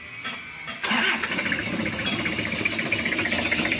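Toyota Kijang diesel engine cranked and catching about a second in, then running at a low idle with a steady diesel clatter. It idles too low and shakes badly, which the mechanic puts down to a slack timing belt or a dirty diesel fuel filter starving it of fuel, as if air were getting into the fuel line.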